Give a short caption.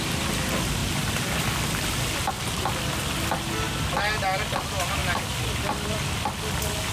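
Green chillies deep-frying in hot oil in a large iron kadai, a steady sizzle throughout.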